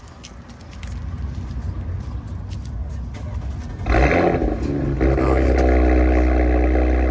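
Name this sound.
car engine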